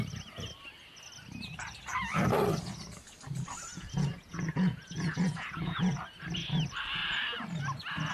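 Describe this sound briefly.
Wild field sound of a big cat growling.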